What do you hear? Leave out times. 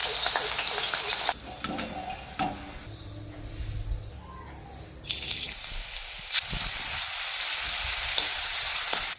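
Oil sizzling in a steel wok as food goes in, with a metal spoon stirring and scraping.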